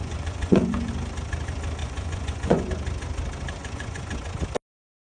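1980 Case 580D backhoe's engine idling steadily while split firewood is tossed into its steel loader bucket, two logs landing with a ringing clunk, about half a second in and again about two and a half seconds in. The sound cuts off abruptly about four and a half seconds in.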